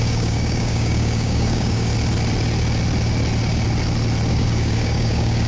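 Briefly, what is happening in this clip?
Light aircraft's piston engine and propeller droning steadily, heard from inside the cabin.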